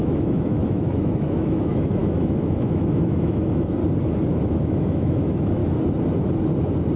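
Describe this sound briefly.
Steady jet airliner cabin noise on approach: engine and airflow noise heard from inside the cabin over the wing, even in level throughout.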